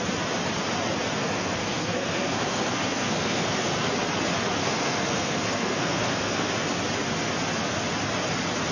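Steady, loud rush of floodwater from a swollen river.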